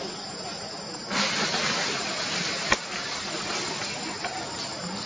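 Insects droning steadily at a high pitch. A short rush of noise comes about one and a half seconds in, and there is a single sharp click near the middle.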